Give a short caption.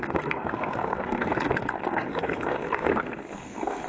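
Underwater scuba sound: a diver's regulator breathing, with exhaled bubbles gurgling past in surges a few times over a steady watery wash.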